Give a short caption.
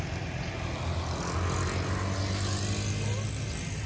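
A motor vehicle driving past on the road.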